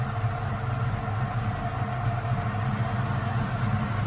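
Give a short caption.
Chevrolet V8 of a 1970 Chevelle SS idling steadily, with no revving.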